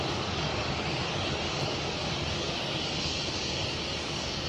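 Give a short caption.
A Boeing 737-800's twin CFM56-7B turbofan engines running at taxi power: steady jet engine noise.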